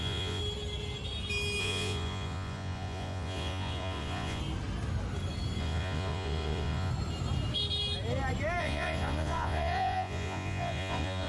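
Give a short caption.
Congested street traffic: a steady rumble of idling motorcycle engines with several long horn honks.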